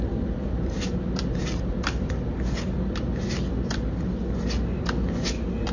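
Pokémon trading cards being flipped one by one from the front to the back of a freshly opened pack, each card giving a short, sharp snap, several a second, from about half a second in. A faint, steady low hum lies under the snaps.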